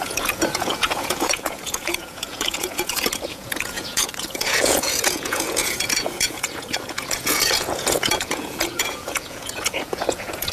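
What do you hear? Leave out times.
Eating seafood stew: wet chewing and slurping of shellfish, with frequent clicks and clinks of chopsticks and shells against plates and the pan.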